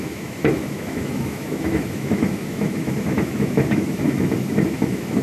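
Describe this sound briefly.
Distant fireworks display: a continuous low rumble of aerial shells bursting over one another.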